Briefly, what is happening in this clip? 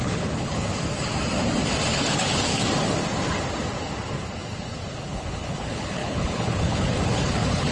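Ocean surf breaking and washing over black lava boulders.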